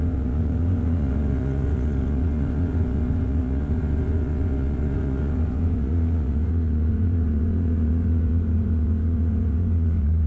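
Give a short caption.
Vehicle engine running steadily under way on a dirt road, a constant droning hum.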